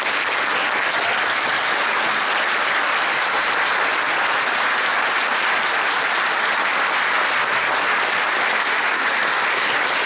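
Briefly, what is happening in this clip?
Audience applauding.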